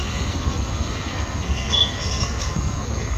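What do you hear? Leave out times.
Outdoor background: a steady low rumble with a few faint, scattered bird chirps.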